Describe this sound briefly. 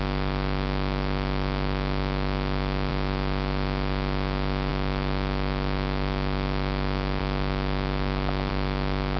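Steady electrical hum with many overtones, unchanging in pitch and level throughout.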